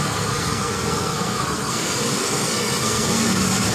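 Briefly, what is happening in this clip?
Gas wok stove burning with a steady rushing sound while a steel wok is swirled on it.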